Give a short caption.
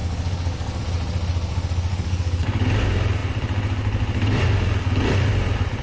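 KTM Duke 390's single-cylinder engine starting from cold after a month standing idle, catching at once and settling into a steady idle.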